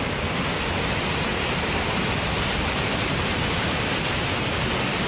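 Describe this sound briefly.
Small waterfall pouring over sandstone ledges, a steady rush of falling and splashing water.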